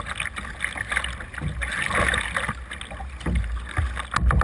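Kayak paddle strokes: the double-bladed paddle dipping and splashing through choppy water in surges, over a low wind rumble on the microphone. Near the end, a quick run of sharp hits close to the microphone is the loudest sound.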